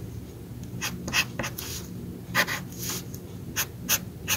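Felt-tip marker drawing on a wooden spoon: faint, irregular short scratchy strokes, starting about a second in.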